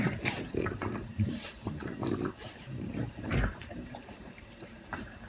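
A dog licking another dog's head and face over and over, giving irregular wet smacks and snuffles.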